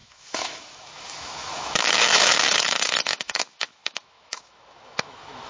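Crackling Whip double firecracker string at its finale: a rising hiss, then a sharp bang about two seconds in and a second and a half of dense crackling as the head goes off, followed by a few scattered single bangs.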